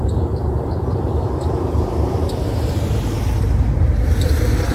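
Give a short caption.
Wind buffeting the microphone outdoors, a low, uneven rumble.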